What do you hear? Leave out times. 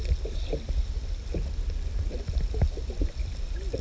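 Muffled water noise picked up by a camera held underwater.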